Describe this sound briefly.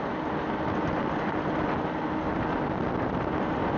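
Road and traffic noise heard from an electric bike riding through city streets.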